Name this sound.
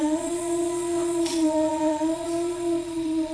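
singer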